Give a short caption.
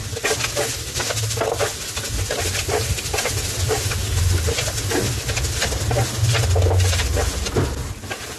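Wooden spatula scraping and tapping irregularly against a nonstick frying pan as mawa and sugar are stirred and pressed over the heat, the sugar melting into the mawa. A low steady hum runs underneath.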